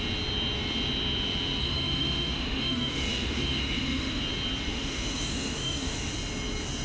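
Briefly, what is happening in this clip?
Chiller plant-room machinery (chillers and pumps) running.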